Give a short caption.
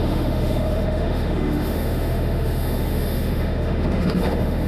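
Kioti DK6010 tractor's diesel engine running steadily while it powers the KB2485 backhoe digging, with a hydraulic whine that comes and goes as the controls are worked.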